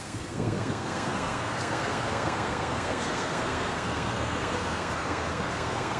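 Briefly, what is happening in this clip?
Street traffic and a bus engine running, heard from a moving city tour bus.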